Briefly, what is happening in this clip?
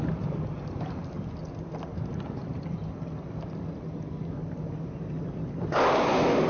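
Blue whale blowing at the surface.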